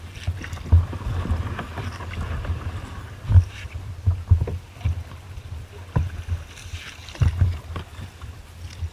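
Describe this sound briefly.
Kayak being paddled. Water splashes from the strokes, and irregular low thumps and knocks come from the water and paddle against the hull, heard through a camera mounted on the kayak's deck.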